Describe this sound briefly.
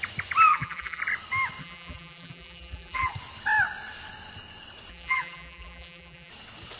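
Chital (spotted deer) alarm calls.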